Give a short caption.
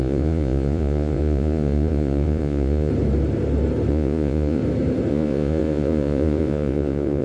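A car driving along a road, heard from inside the cabin: a steady rumble of engine and tyre noise.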